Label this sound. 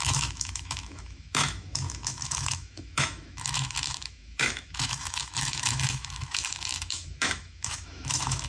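candies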